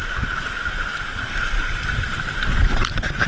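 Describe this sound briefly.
Fast, muddy floodwater rushing and churning around a camera carried in the current, with heavy low rumbling and buffeting on the microphone. The sound surges and drops repeatedly as the camera dips under the water and back out.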